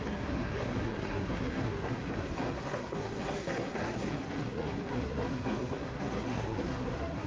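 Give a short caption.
Freight cars of a long manifest train rolling past at steady speed: a continuous rumble with wheels clacking over rail joints. A few brief high-pitched wheel squeals come through now and then.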